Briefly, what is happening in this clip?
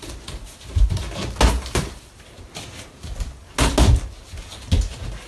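Boxing gloves striking a hanging Rosomakha heavy bag in quick combinations of two to four punches, with short pauses between bursts.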